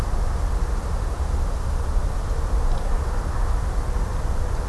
18:50 Berlin, Alt-Friedrichsfelde, Dreiecksee - train junction, pond ambience
Deutschland, 20 March 2022, ~20:00